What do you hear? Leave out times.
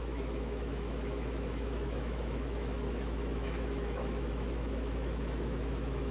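Steady mechanical hum of running shop machinery, a few steady low tones slowly getting a little louder, with a couple of faint ticks.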